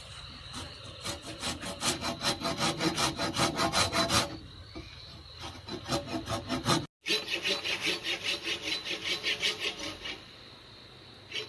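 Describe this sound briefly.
Hand saw cutting wood: rapid, even back-and-forth strokes in three spells with short pauses between, the last spell the longest and loudest.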